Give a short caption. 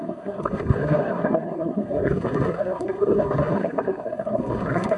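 Scuba diver breathing through a regulator underwater.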